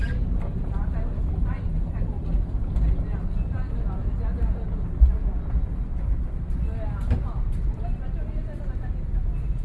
New Taipei City, Taiwan - In the train station platform